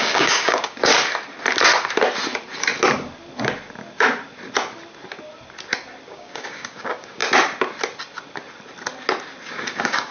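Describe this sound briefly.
Clear plastic food tray and its film lid crinkling and crackling in irregular bursts as hands grip the package and pick at the corner of the peel-off film to open it.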